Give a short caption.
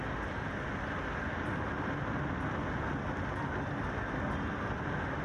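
Steady in-cabin road and engine noise of a moving charter bus on the highway.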